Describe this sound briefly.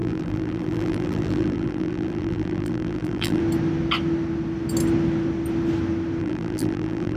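Steady hum inside a Boeing 787 on the ground with both engines running at idle after start, a single steady tone over an even rush of air.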